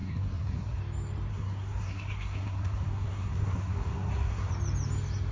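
Songbirds calling in woodland: quick high down-slurred notes and a short chirping trill about one and a half seconds in, over a steady low rumble.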